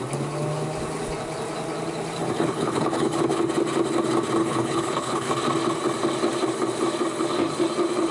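Mini lathe starting up and running, spinning a brass bar held between chuck and live center, with a steady motor hum. From about two and a half seconds in, the sound grows rougher and pulses as a parting tool cuts into the brass. The parting cut is not going well.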